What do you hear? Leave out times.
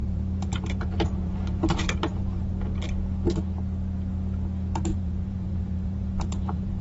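Scattered clicks of a computer mouse and keyboard, some single and some in quick clusters of three or four, over a steady low electrical hum.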